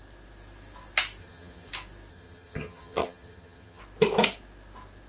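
A handful of short, sharp taps and light snaps as green chillies are handled and set down on a wooden chopping board, the loudest about a second in and again about four seconds in, over a faint steady room hum.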